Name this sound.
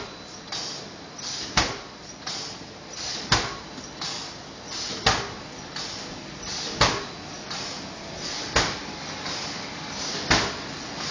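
cup making machine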